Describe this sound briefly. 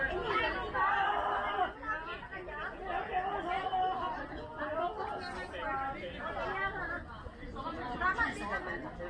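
Players' voices on a ball field: several people chattering and calling out at once.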